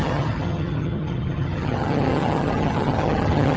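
A steady low hum over a faint even background noise, with no distinct events.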